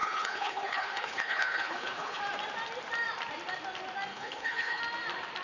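Several high-pitched young voices calling out together in long held shouts, overlapping at different pitches, with scattered hand claps from the audience.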